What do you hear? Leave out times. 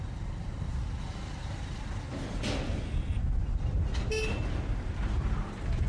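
Motorcycle running at low speed over a rough dirt trail.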